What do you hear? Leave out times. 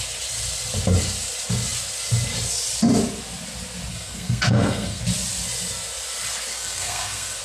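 Kitchen faucet running steadily into a stainless-steel sink as pots and pans are washed, with irregular clanks of metal cookware knocking against the sink and each other.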